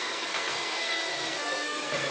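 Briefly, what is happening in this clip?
Philips electric hand mixer running steadily, its beaters whisking a margarine, sugar and egg-yolk batter with cornstarch in a metal bowl.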